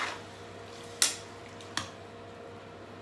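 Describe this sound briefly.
A metal spoon clinking and scraping against a metal pot as cubed raw pork is stirred.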